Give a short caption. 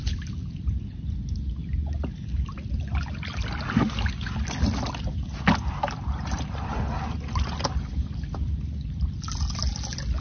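Water splashing and sloshing as a mesh fish net is pulled and shaken in a shallow, flowing channel, over a steady low rumble.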